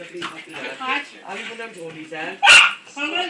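A small dog barks once, short, sharp and loud, about two and a half seconds in, as it jumps up at a balloon.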